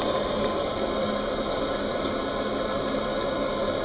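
Toilet water running steadily with an even hiss, as the toilet refills after a flush.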